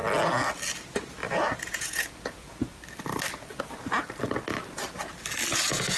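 Cardboard cereal box being opened by hand at the top: the glued flaps tearing and scraping in short rasps with scattered clicks, and a louder tearing rasp near the end.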